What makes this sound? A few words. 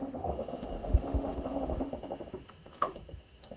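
moka pot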